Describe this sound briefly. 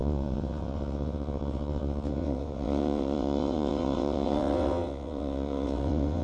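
Suzuki DR-Z400's single-cylinder four-stroke engine running as the dirt bike is ridden, the revs rising and falling through the throttle and gear changes, heard close from a camera on the bike.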